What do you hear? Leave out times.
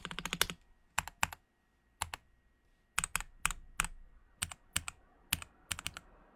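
Fast typing on a custom Bakeneko mechanical keyboard with GMK Red Samurai doubleshot ABS keycaps on JWK JWICK Yellow Pro linear switches, built with PE foam and a tape mod.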